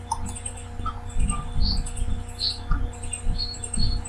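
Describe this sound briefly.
Scattered clicks and soft irregular knocks from a computer mouse and keyboard being used at a desk, over a steady electrical hum.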